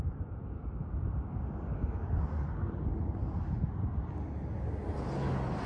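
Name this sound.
road traffic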